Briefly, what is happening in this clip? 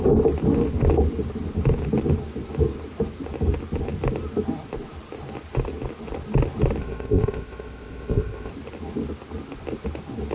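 Irregular thumps and sloshing on a kayak, heard muffled, mostly deep and dull.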